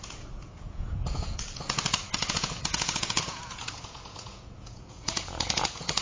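Airsoft guns firing rapid, evenly spaced shots in two long bursts, the first about one and a half seconds in and the second starting about five seconds in.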